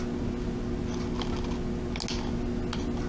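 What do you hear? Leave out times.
About six short, sharp clicks of a computer mouse and keys, some in quick pairs, as a drawn line on screen is selected and deleted, over a steady low electrical hum.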